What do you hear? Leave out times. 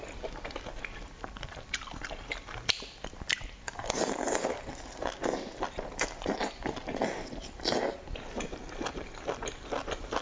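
Close-miked mukbang eating: a person chewing and biting soft, sauce-soaked pieces of spicy pork, full of wet mouth clicks and smacks.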